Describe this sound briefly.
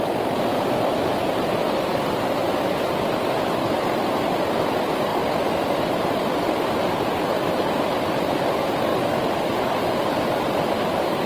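Himalayan river water rushing steadily, an even, unchanging rush.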